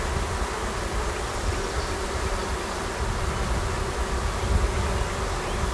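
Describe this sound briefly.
Steady hum of a honeybee swarm clustered on the front of a nucleus hive.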